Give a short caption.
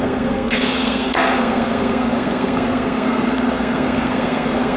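TIG welding torch striking an arc on steel.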